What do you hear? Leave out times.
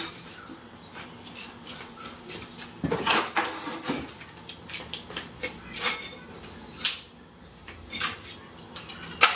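Wooden boards and scrap wood pieces knocking and clattering against each other as they are moved and stacked by hand: a long run of sharp, uneven knocks.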